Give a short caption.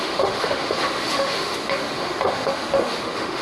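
Wooden spatula stirring and scraping a thick onion-tomato masala around a pressure cooker, with irregular scrapes over a steady sizzle of frying.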